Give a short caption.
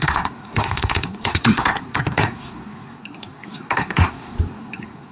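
Typing on a computer keyboard.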